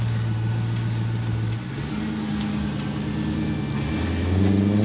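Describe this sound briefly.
FPV Ford Falcon ute's engine pulling away and driving off.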